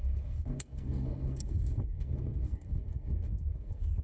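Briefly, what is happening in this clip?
Low, steady rumble of road and engine noise inside a moving car's cabin.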